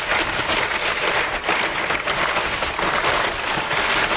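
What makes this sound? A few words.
paper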